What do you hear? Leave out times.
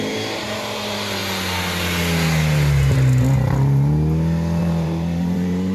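Rally car engines revving hard, the pitch climbing and dropping again and again through gear changes and lifts for corners.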